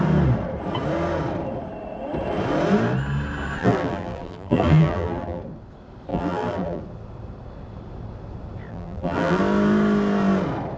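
A small electric motor aboard an RC boat whirring in short bursts, each rising and then falling in pitch as it speeds up and slows, about six times, with the longest burst near the end.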